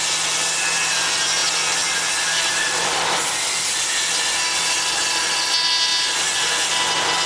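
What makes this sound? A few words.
CNC router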